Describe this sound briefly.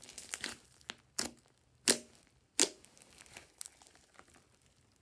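Hands pressing and squeezing a large mass of glossy slime, giving irregular sharp pops and clicks, some loud, with softer squelches between.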